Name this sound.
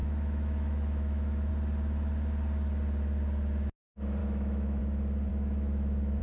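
boat engine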